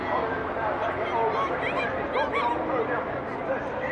British Motorcycle Grand Prix 2004 ... Race ... stereo one point mic to mini-disk ... commentary ...